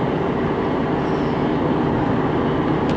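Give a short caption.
Steady road and engine noise of a car driving on an asphalt road, a continuous drone with a low hum.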